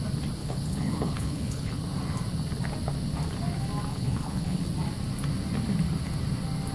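Faucet running steadily into a sink while soapy hands rub and squeeze a thick bar-soap lather, giving small wet squelches and pops throughout.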